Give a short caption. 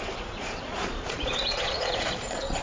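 Birds chirping and singing.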